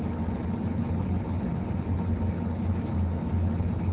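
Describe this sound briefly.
Steady low hum with a faint hiss: room background noise of the recording, with no distinct events.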